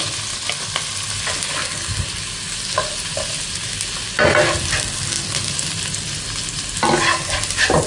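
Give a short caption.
Oil sizzling in a wok as fried shrimp are scooped out with a ladle onto a plate, with scattered clicks and knocks of the ladle against the wok and the plate.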